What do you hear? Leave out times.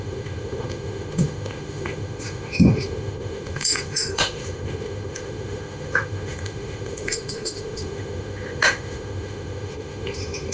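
A cat eating from a ceramic bowl: quiet chewing with scattered sharp clinks against the bowl, over a steady low hum.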